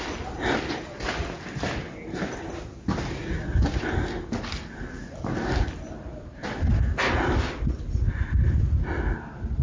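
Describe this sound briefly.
Soft, irregular footsteps on a stone cave floor with the rustle and knocks of a handheld camera.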